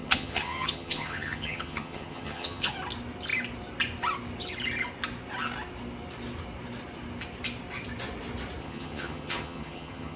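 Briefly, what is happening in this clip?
Pet birds chirping and squawking in short, scattered calls.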